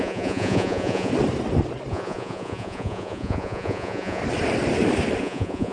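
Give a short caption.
Wind buffeting the microphone over the wash of surf on a beach.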